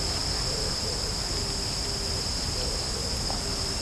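A steady, high-pitched chorus of crickets chirring, with faint short low notes repeating in the background.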